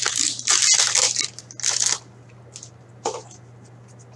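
A hockey card pack wrapper crinkling and tearing as it is ripped open by hand, in several quick bursts over about two seconds, followed by a single light tap.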